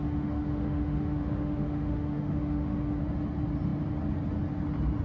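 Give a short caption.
Hong Kong MTR M-train running through a tunnel, heard from inside the car.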